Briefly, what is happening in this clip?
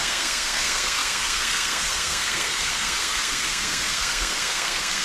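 Steady rushing outdoor ambience, an even hiss with no distinct events.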